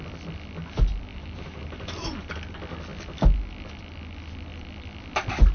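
Four dull, heavy thumps over a low steady hum: one about half a second in, one near the middle, and two close together near the end.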